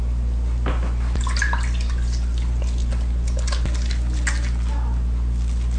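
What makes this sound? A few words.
hand washing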